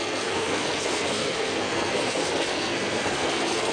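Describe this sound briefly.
Freight cars (tank cars and hoppers) rolling steadily past over a grade crossing, their wheels clattering on the rails.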